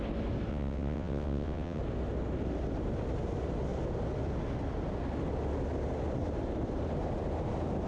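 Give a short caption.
Wind buffeting the microphone of a camera moving along a road, heard as a loud, steady rumbling rush.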